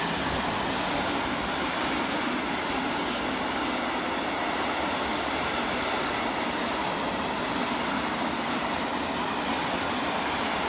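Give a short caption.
A long train passing close by on the rails.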